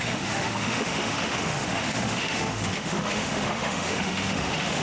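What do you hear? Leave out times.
Land Rover 101 Forward Control's Rover V8 engine running under load as the truck crawls over rocks out of a stream, its note shifting a little. Stones knock and crunch under the tyres throughout.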